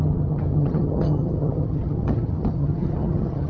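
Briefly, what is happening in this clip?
Narrow-gauge railway carriage running along the track, its wheels rumbling steadily with clickety-clack over the rail joints and points.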